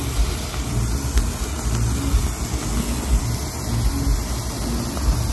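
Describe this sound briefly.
Hand-held sparkler burning with a steady fizzing hiss, with a few sharp crackles from the spark shower.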